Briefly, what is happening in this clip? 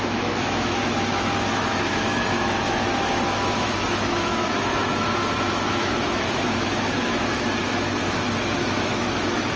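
Industrial glass washing machine running: its roller conveyor and washing section give a steady low hum under an even rushing noise as a glass sheet passes through.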